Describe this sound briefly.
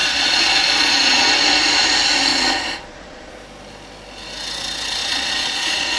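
A 1-inch high-speed-steel spindle roughing gouge cutting a spindle blank spinning on a wood lathe, shaping it into a cone.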